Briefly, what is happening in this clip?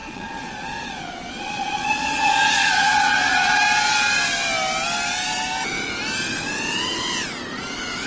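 GEPRC Cinelog35 cinewhoop FPV drone's motors and ducted propellers whining, the pitch rising and falling with the throttle.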